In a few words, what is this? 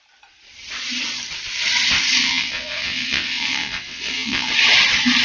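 frying food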